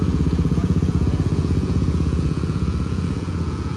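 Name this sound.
engine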